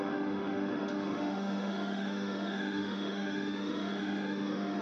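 An ELGi rotary screw air compressor running with a steady, loud hum. About one and a half seconds in, the sound changes as the compressor switches from loaded to unloaded running.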